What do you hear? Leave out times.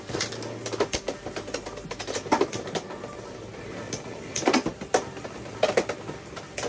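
Beyblade X spinning tops clashing: sharp plastic-and-metal clacks at uneven intervals, several in quick clusters.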